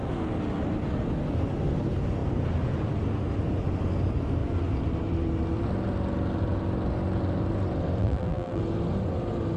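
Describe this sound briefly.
Cracker box race boat's small-block Chevy V8 running hard at full race speed.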